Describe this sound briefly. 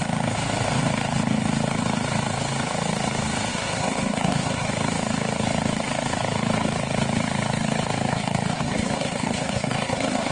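Airbus H135 trauma helicopter (Lifeliner 2) running on the ground with rotors turning: a loud, steady twin-turbine and rotor noise.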